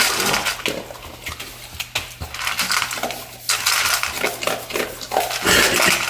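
A dog eating from a stainless steel bowl: irregular clinks and scrapes of the metal bowl as its muzzle works in it, mixed with chewing, louder near the end.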